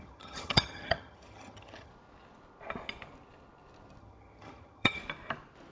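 Loose dry cylinder liner of a Ferguson 23C diesel engine clinking in the block as it is rocked by hand, a few separate metallic clinks with short gaps between them. The clinks come from the liner's loose, sloppy fit in the block, which is common on these engines.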